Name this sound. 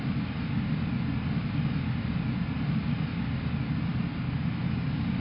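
rumble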